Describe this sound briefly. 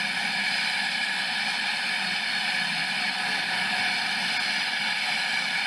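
Steam locomotive 7828 Odney Manor, a GWR Manor class 4-6-0, hissing steam loudly and steadily while standing at the platform.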